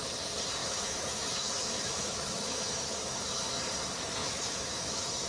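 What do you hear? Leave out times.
Steam hissing steadily from a rebuilt West Country class steam locomotive, a Bulleid Light Pacific, as it moves slowly.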